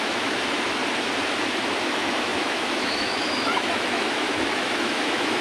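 Waterfall cascading over rocks close by: a steady, even rush of water.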